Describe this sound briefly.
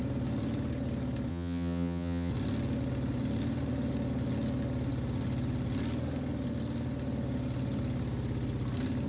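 1974 Volkswagen Super Beetle's air-cooled flat-four engine idling steadily.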